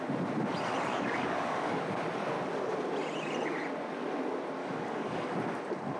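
Wind rushing steadily over the microphone, with water washing around the boat.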